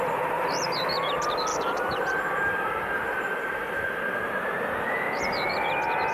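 Jet airliner engines spooling up for takeoff: a whine climbing steadily in pitch over a constant rush of engine noise. Small birds chirp in two short bursts in the background.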